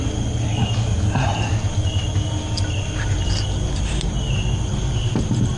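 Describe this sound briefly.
Night insects calling.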